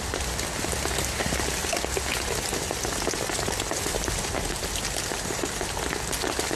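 Heavy rain falling: a dense, irregular ticking of drops over a steady hiss.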